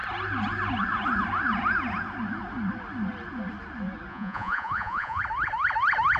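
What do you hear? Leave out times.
Emergency-vehicle sirens.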